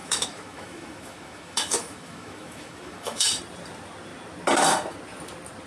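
Steel spoons and bowls of a stainless-steel spice box clinking as they are handled: scattered sharp metal taps, with a louder ringing clatter about four and a half seconds in.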